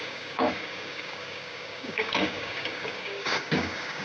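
A metal spoon clinking against the side of a metal pot of heating milk as it is stirred: about five sharp clicks spread unevenly, the first the loudest, over a low hiss.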